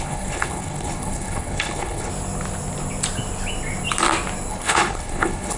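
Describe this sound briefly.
Close-miked eating sounds of a person chewing fried vermicelli and other food by hand: soft wet chewing and mouth clicks throughout.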